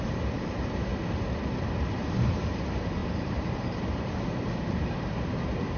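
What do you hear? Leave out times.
Steady low road and engine rumble of a car driving, heard from inside the cabin.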